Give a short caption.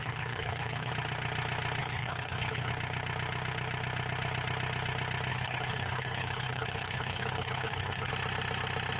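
Mercedes-Benz OM314 four-cylinder diesel engine idling steadily, running again after more than twenty years laid up.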